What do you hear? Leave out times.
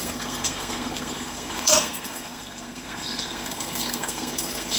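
Scattered clinks and knocks of steel kitchenware being handled, over a steady low hum, with some watery sounds.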